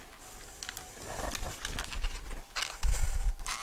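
Handling noises: light clicks and rustles as small items are picked out of boxes on a table, with a dull thump about three seconds in.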